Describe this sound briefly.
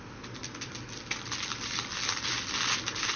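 A beagle puppy chewing and mouthing its toys.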